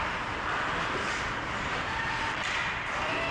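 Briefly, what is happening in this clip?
Ice hockey game sound in an indoor rink: a steady hiss of skates on the ice and the echoing hall, with scattered clicks and knocks of sticks and puck and faint distant shouts.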